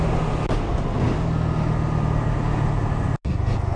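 Honda MSX125SF (Grom) 125 cc single-cylinder four-stroke engine running at a steady cruise, with wind rushing over the microphone. The sound cuts out for an instant about three and a half seconds in.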